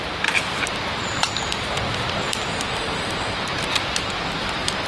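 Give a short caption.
Twigs burning in a Bushbuddy wood stove.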